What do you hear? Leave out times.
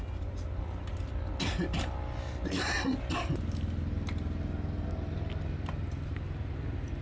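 A person coughing several times in short bursts over a steady low hum.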